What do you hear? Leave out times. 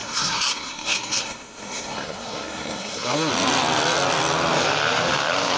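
Motocross bike engines revving up and down as riders race round a dirt track.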